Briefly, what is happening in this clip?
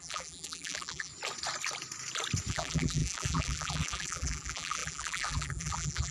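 Shallow pond water sloshing and trickling, with many short knocks and rustles scattered through.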